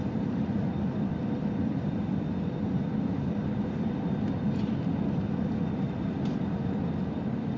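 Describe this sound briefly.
Airliner cabin noise on final approach and landing: a loud, steady engine and airflow drone with a low hum.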